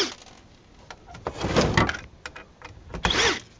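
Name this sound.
cordless drill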